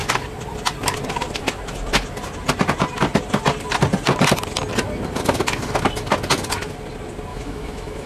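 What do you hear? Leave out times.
Clicks and taps of plastic and metal parts in an opened Epson L120 inkjet printer mechanism being handled and probed by hand.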